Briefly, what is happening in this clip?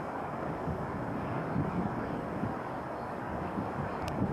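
Boeing 747SP's four Pratt & Whitney JT9D turbofans running at takeoff thrust, heard from afar as a steady rushing noise as the jet starts its takeoff roll, with irregular low buffeting thumps of wind on the microphone.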